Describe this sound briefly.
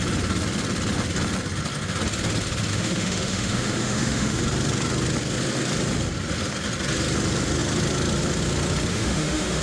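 Coleman mini bike's small single-cylinder four-stroke engine running under throttle while riding, its pitch shifting with the throttle.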